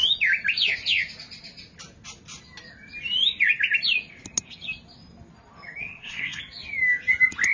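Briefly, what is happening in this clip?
White-rumped shama singing.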